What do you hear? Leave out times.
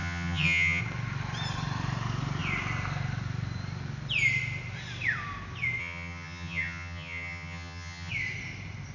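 A bird calling over and over.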